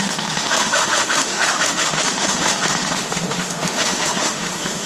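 Airsoft guns firing: rapid sharp snapping shots, several a second, thickest in the first three seconds and thinning out toward the end.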